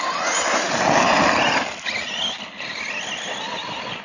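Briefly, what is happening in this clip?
Arrma Kraton 4S RC monster truck's brushless motor and drivetrain whining at high revs. The pitch rises again and again with each burst of throttle, and the sound cuts in and out several times.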